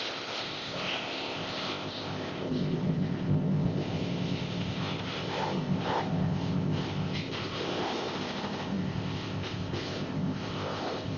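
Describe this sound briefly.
Demolition derby cars' engines revving hard, the pitch climbing and falling again and again, with scattered sharp knocks.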